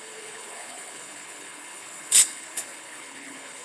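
Galvanized steel framing brackets clinking as they are handled: one sharp metallic clink a little past halfway and a fainter one just after, over a steady background hum.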